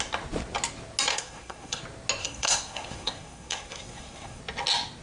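Small metal hand tool clicking and tapping against a motorcycle's chrome handlebar clamp and its bolts: a string of irregular light metallic clicks, the loudest about a second in, two and a half seconds in, and near the end.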